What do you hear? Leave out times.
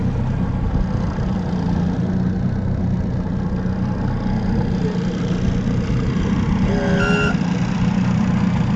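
Outboard motor running steadily as the boat moves, an even engine hum with wind and water noise over it.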